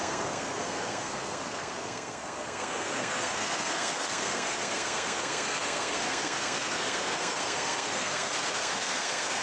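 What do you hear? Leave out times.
Ocean surf breaking and washing up a beach: a steady rush of water that swells and eases in slow surges.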